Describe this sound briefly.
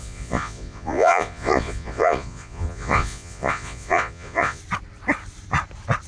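Small dog barking while it digs.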